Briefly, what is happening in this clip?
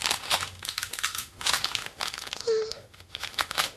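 Foil snack wrapper crinkling in the hands and being torn open.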